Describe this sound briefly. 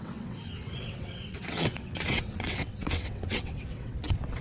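A wooden stick scraping and jabbing into dry, stony dirt to dig a small hole.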